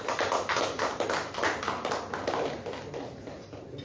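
Scattered hand-clapping from a small group of people, many uneven claps that thin out and fade over the last second or so.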